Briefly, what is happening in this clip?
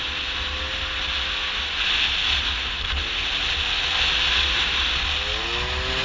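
Two-stroke Gilera Runner scooter engine with a 172 cc Malossi big-bore kit, pulling hard: the revs jump up sharply a few times and hold at a steady high pitch in between as the scooter gathers speed. Heavy wind buffeting on the microphone underneath.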